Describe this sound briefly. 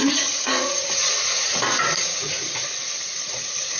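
Pieces of pork tipped from a steel bowl into a hot steel pot and stirred with a metal spoon: scrapes and clinks of the spoon on the pot over a steady frying sizzle.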